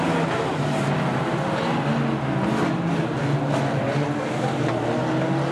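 Several banger racing cars' engines running together, revving up and down as they race round the track, with a few sharp knocks near the middle.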